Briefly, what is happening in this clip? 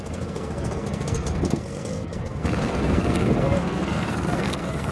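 Motor scooter engines running steadily among the parked scooters, mixed with indistinct voices of the surrounding crowd.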